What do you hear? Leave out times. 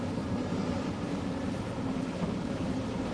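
Hydraulic excavators running steadily at demolition work: a continuous diesel engine drone with a faint whine from the hydraulics.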